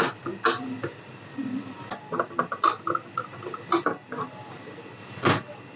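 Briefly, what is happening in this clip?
Scattered small clicks and knocks of a screwdriver and fingers working on a laptop's metal keyboard plate while its screws are taken out.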